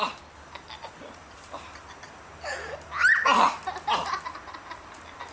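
A young child laughing in a few short bursts, loudest a little past the middle.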